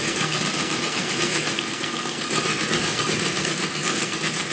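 Friden ACG electromechanical calculator running under its motor, its gears, carriage and register mechanism chattering rapidly and evenly, with a faint steady whine under the clatter.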